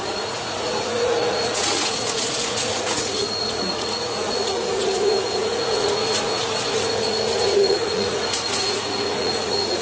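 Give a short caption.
Bissell CleanView bagless upright vacuum cleaner running on carpet: a steady motor hum with a thin high whine above it, its pitch wavering slightly as it is pushed back and forth. A few brief crackles come now and then.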